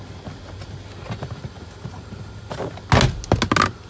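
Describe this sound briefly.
Plastic fuse-box cover under a car's dashboard being pulled off by its tab: faint clicks and scrapes as it is worked.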